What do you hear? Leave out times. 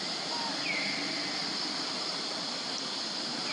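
Steady high-pitched insect drone.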